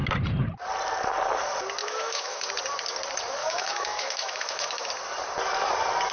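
Chopped onions and tomatoes frying in hot oil in a steel wok, a loud sizzle that starts suddenly less than a second in and runs on with many sharp crackles, as a steel spatula stirs them against the pan.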